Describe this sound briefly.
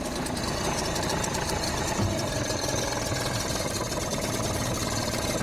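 Tohatsu 3.5 B2 single-cylinder two-stroke outboard motor, just pull-started, running steadily at idle with a rapid, even firing rhythm.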